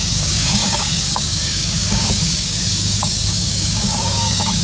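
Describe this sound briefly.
Steady high-pitched insect drone with a low rumble underneath, broken by a few faint clicks.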